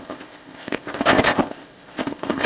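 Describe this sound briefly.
Cordless DeWalt jigsaw cutting through the sheet-steel lid of an ammo can, with a harsh rasping buzz. Short, lighter bursts come first.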